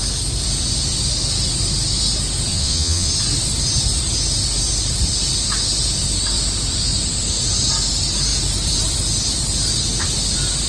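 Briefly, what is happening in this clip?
Cicadas chirring in a steady high hiss, with a low rumble underneath.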